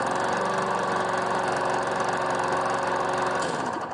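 Push lawn mower's small gas engine running steadily just after being pull-started, freshly started after sitting unused a long time. It cuts off near the end.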